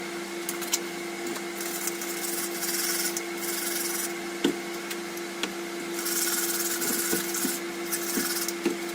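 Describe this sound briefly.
Steady hum of several pitches from a home zinc-plating setup.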